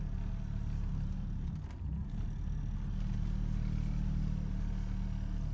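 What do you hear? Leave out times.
Cabin noise of a 1991 Saturn SL1 being driven: engine and road rumble.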